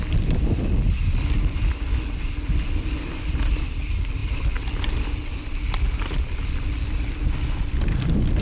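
Wind buffeting the microphone over the rolling noise of a full-suspension mountain bike descending a dirt trail at speed, with a few short clicks and rattles from the bike.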